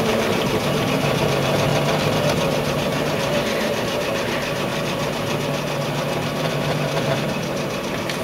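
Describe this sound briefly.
Long-arm quilting machine running steadily with a low hum, slowly fading out.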